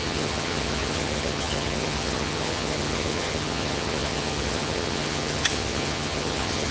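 Steady hum and hiss of the DoAll C4100NC horizontal band saw's motor and hydraulics running, with one sharp click a little before the end.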